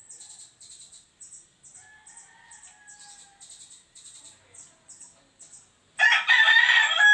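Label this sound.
rooster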